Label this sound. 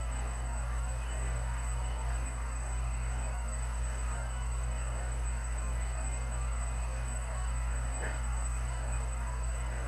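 hum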